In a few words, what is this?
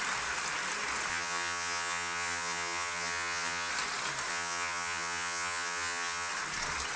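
applause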